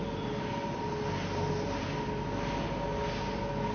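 Steady hum of an apartment's central air conditioning: a low rumble with a faint, even whine over it.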